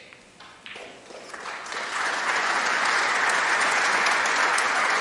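Arena audience applauding. The applause swells over about a second, stays steady, then cuts off abruptly near the end.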